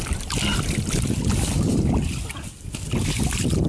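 Wind buffeting the microphone: a loud, irregular low rumble that eases briefly about two and a half seconds in.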